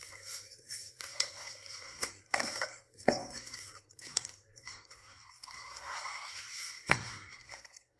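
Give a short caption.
Hand rubbing dry seasoning into raw chicken pieces in a plastic bowl: irregular wet squelching and rustling, with a few sharp knocks.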